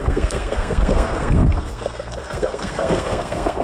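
Muddy pond water splashing and sloshing close up, with rumbling handling noise and a heavy low thump about one and a half seconds in.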